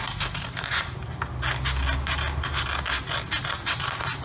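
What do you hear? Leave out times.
Scissors cutting along the crease of a folded sheet of paper: a quick, steady run of many short snips, with two brief pauses.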